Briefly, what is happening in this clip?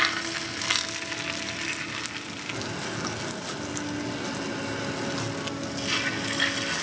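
Food sizzling in oil in a frying pan.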